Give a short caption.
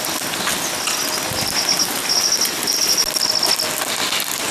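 Wood campfire crackling with sharp pops.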